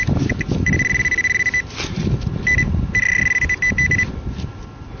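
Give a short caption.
Metal detector beeping a steady high tone in irregular on-off bursts as it is passed over freshly dug wet chalk rubble, signalling a metal target (a coin) in the spoil. Stones and rubble scrape and rustle underneath as the spoil is searched by hand.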